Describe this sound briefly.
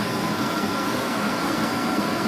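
Steady mechanical hum with a faint high tone held over it, like a running fan or ventilation unit.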